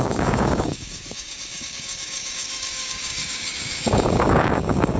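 Rushing wind buffeting a phone microphone during a zipline ride, over a steady high hiss of the trolley running along the cable. The rough wind noise drops out about a second in, leaving the hiss and a faint whine, and comes back near the end.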